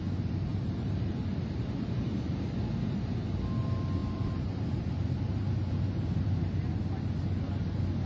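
Steady loud drone of a small passenger plane's engine and propeller, heard inside the cabin during the descent to land, with a strong low hum under a wash of noise.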